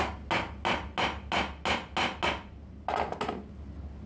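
Quick, evenly spaced metal tapping, about three strikes a second, eight in a row, then a short pause and two more, on a small part of an Abu Garcia Pro Max baitcasting reel held at a bench vise. The tapping knocks down a raised burr that was making the part stick.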